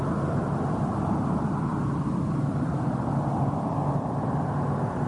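Steady low engine rumble with a constant low hum running underneath.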